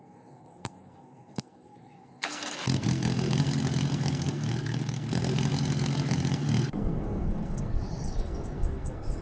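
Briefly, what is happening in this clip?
A few sharp clicks.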